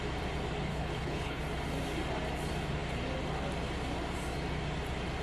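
HydraFacial machine's vacuum pump running with a steady low hum, supplying the suction for the lymphatic handpiece.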